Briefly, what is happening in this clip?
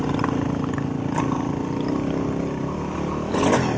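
Dirt-bike engines running.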